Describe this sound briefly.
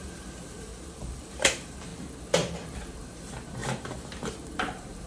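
Scattered sharp clicks and knocks of a spice jar and spoon being handled, about half a dozen.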